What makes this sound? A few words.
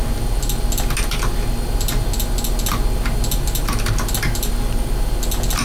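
computer keyboard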